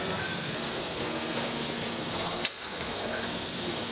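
Robot combat arena during a fight between small combat robots: steady noise with faint background chatter, and one sharp knock about two and a half seconds in, such as a robot hitting another robot or the arena wall.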